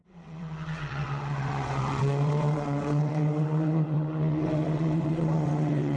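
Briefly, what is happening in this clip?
Toyota Altis one-make race cars' engines accelerating out of a corner, their note rising in pitch, over a steady low drone.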